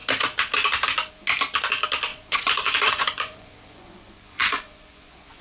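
Typing on a computer keyboard: quick runs of key clicks for about four seconds, in three bursts, then a single louder click about four and a half seconds in.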